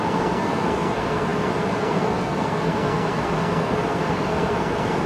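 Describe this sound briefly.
Steady mechanical hum and hiss of background room noise.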